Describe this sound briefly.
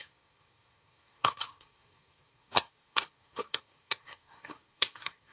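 Close-up crunching and chewing of crisp green ambarella slices: a run of sharp, crisp clicks at irregular spacing.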